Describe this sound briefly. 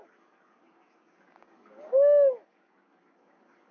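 A cuckoo-dove calling.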